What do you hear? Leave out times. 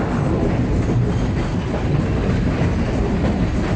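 A moving steam train heard from the open end platform of a coach coupled to the front of Strasburg Rail Road's No. 90, a 2-10-0 steam locomotive: a steady loud rumble and clatter of wheels on the track.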